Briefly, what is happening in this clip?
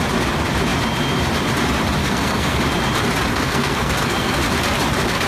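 Automatic vibrating waste stripping machine and counting paper stacker running in line with a corrugated box printing machine, a dense, steady mechanical noise from the vibrating stripper and its belt conveyors as die-cut paperboards pass through. A faint high tone comes and goes.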